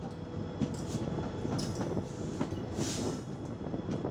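Passenger train running along the line, picked up outside the moving coach: steady rumble and rush of wheels on rails with irregular knocks over rail joints, and a brief higher hiss about three seconds in.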